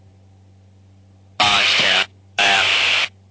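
Steady low drone of a Jabiru light aircraft's engine, heard faintly through the cockpit intercom. Two short loud bursts of voice and hiss break in over the intercom about one and a half and two and a half seconds in.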